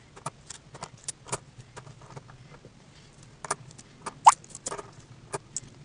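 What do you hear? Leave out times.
20-rupee coins clinking as they are set one at a time onto a growing stack on a table.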